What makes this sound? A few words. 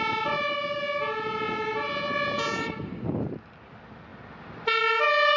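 fire engine siren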